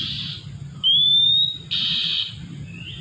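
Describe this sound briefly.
Oriental magpie-robin singing a continuous run of varied whistles, chirps and sliding notes.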